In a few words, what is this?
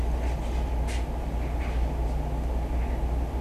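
rumble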